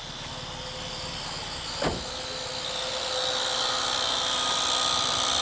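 Maruti Swift petrol engine running with the AC switched on, the AC compressor making a continuous rattling 'kid-kid-kid' / 'trr' noise. The mechanic puts it down to an internal mechanical fault in the compressor, since the noise is gone with the AC off. A single thump about one and a half seconds in.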